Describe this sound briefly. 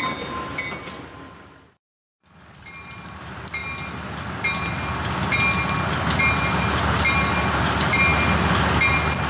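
Small diesel switcher locomotives moving slowly toward the listener.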